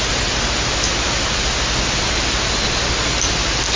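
Steady hiss of the recording's background noise, an even noise floor with a faint low hum beneath it.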